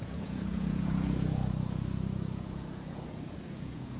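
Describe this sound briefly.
A motor vehicle passing by.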